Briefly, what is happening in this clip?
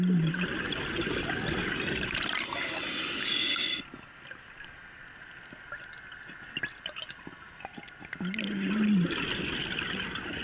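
Scuba diver breathing through a regulator underwater.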